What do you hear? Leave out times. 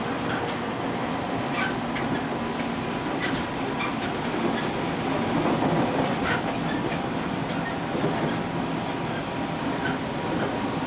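JR Kyushu 813 series 200 subseries electric train running along the line, heard from behind the cab: a steady rumble of running noise with sharp wheel clicks over rail joints at uneven intervals.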